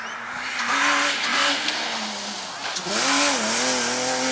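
Subaru Impreza rally car's engine revving hard as it drives past, the pitch climbing about a second in, falling sharply about three seconds in, then rising again and holding high.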